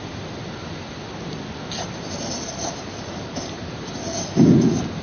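Drawing compass with pencil scratching faintly on paper while a circle is drawn, with a soft low thump near the end.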